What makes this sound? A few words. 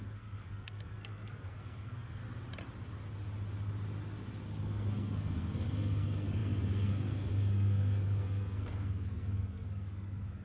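vehicle engine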